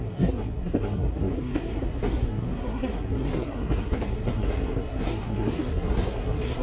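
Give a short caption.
A moving train at a railway platform.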